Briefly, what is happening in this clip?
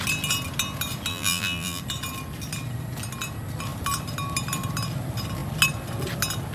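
Bells on cattle clinking irregularly as the cattle walk and graze, each strike ringing briefly, over a steady low rumble.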